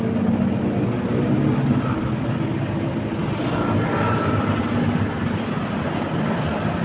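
Steady road traffic rumble: a continuous drone of engines and tyres with no breaks.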